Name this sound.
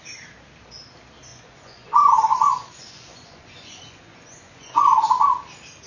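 dove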